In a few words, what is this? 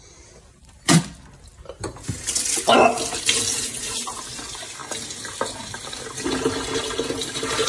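water tap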